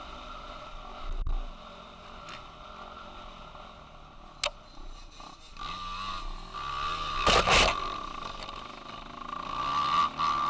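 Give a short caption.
Dirt bike engine running and revving up and down as the bike is ridden over a rough dirt track. Sharp knocks come from the bike over bumps.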